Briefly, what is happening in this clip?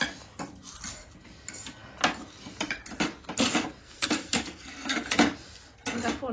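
Eating utensils clinking, tapping and scraping against dishes, in many quick irregular clicks.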